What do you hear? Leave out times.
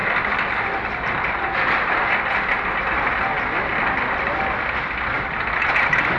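Shop background sound: indistinct voices over a steady rattling, clattering noise, scattered with many small clicks.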